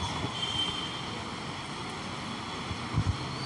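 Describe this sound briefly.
Room sound of a hall: faint, indistinct voices and scattered clicks and crackles over a steady hiss.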